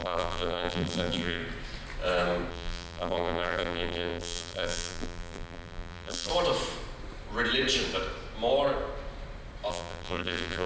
TAIPEI FINE ARTS MUSEUM - Speech
Curators are speech in the MUSEUM, Sony PCM D50 + Soundman OKM II, Best with Headphone( SoundMap20120929- 22)